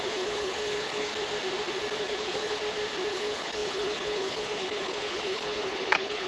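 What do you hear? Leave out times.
TIG welding arc on a steel tophat bung, run from an AHP AlphaTIG 201XD on a foot pedal at about 136 amps.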